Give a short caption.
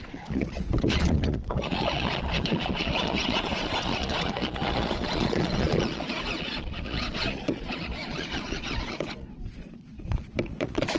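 Water splashing and knocks against a kayak as a bass is fought and landed.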